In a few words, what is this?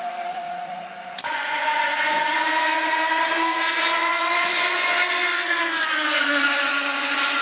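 race car engine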